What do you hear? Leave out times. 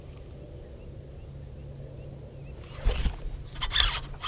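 A baitcasting rod and reel being handled.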